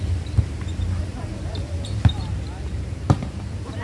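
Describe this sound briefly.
A volleyball being played back and forth.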